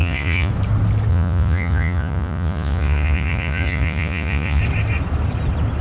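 Small animal calls: a few short high chirps, then about three seconds in a rapid, even trill of about ten pulses a second lasting a second and a half. Underneath runs a steady low rumble.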